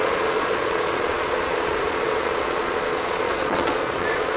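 Steady whir and hiss of a running kitchen appliance's fan, with a constant hum, and a light click about three and a half seconds in.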